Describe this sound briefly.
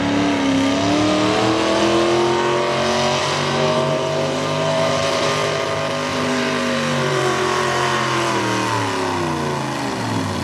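Farmall hot rod V8 pulling tractor's engine running at high revs under full load, dragging a weight-transfer sled.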